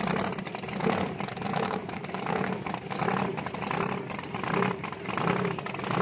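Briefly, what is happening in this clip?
Drag-race car engines at a strip.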